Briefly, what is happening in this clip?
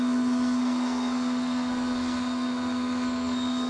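Hyundai 1400-watt electric pressure washer running steadily with the gun's trigger held, its carbon-brush motor and pump giving a loud, even hum. A hiss of the wide spray fan hitting the car's side panels runs with it.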